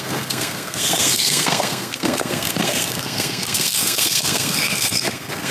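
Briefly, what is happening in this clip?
Split wood kindling and feather sticks catching fire and crackling as flames take hold, with many short snaps and a few short high chirps from birds.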